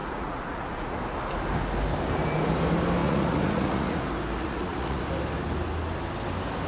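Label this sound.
traffic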